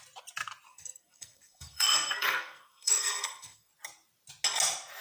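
Three sharp clinks against a glass mixing bowl, each with a short ring, as ingredients are tipped in, with a few faint clicks before them.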